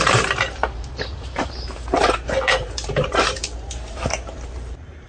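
Irregular metal clanks and clinks, some briefly ringing, as an old rice-transplanter transmission and a wrench knock against a steel frame while the gearbox is unbolted and lifted out. The knocking dies away about four and a half seconds in.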